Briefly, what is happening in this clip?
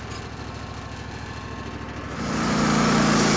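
Wood-Mizer LT15 Wide bandsaw mill's engine running at a low, steady idle.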